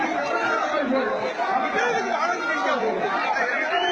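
A crowd of many voices talking and calling over one another, steady and fairly loud.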